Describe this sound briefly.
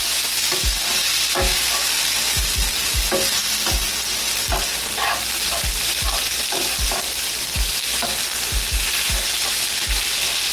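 Sliced onions, bell peppers and mushrooms sizzling in a skillet with a pat of butter, stirred and scraped with a spatula. A steady frying hiss runs under frequent light knocks of the spatula against the pan.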